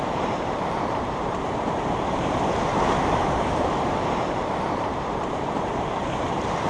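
Ocean surf washing over a shallow beach in a steady rush, with wind noise on the microphone.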